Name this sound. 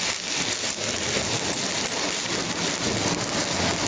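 welding arc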